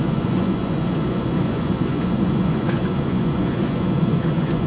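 A steady low hum of background noise, like a running fan or air conditioner, with a few faint ticks and rustles as the leather sheath and its waxed thread are handled during hand-stitching.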